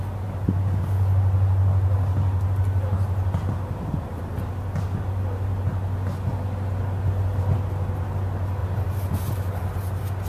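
A plastic spreader scraping and clicking as it mixes Bondo body filler on a cardboard palette and presses it into small holes in a golf cart's plastic dash panel. Under it runs a steady low hum.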